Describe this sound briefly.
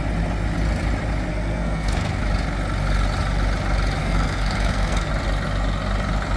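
Diesel engines of a JCB 3DX backhoe loader and a Massey Ferguson tractor running steadily as the backhoe digs and loads soil.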